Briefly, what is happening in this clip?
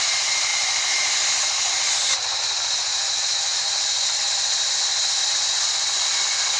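Sawmill band saw running and ripping wooden planks: a loud, steady high hiss with a constant high whine through it.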